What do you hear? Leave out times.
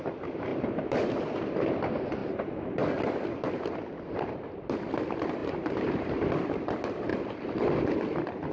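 Fireworks and firecrackers going off in a dense, unbroken run of overlapping bangs and crackles.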